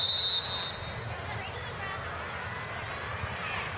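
Referee's whistle blown once, a single steady shrill blast of under a second at the start, signalling play, over crowd chatter.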